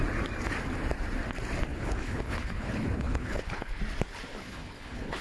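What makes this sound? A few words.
wind and water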